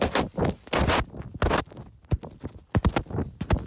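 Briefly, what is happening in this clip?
Rapid thuds and knocks of a camera tumbling along with someone rolling down a sand dune, the microphone bumping against sand and body.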